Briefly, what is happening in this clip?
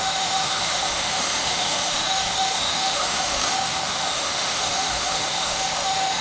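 Stick-welding arc on a cast housing's bore.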